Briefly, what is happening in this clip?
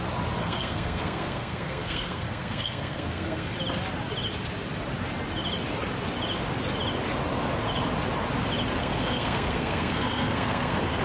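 Outdoor tree-canopy ambience.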